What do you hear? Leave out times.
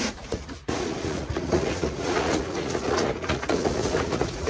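Reflective bubble-foil windshield sunshade crinkling and rustling in irregular bursts as it is pulled off the glass and folded.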